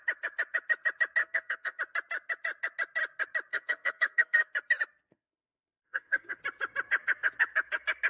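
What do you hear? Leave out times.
Chukar partridge calling.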